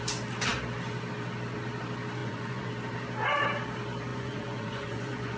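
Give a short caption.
A puppy gives one short, high yip while playing with a feather wand toy, over a steady background hum.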